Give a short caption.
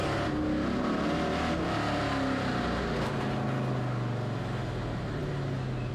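Race truck's engine heard from inside the cockpit at racing speed, its pitch climbing and dropping again and again as the driver gets on and off the throttle around the short oval.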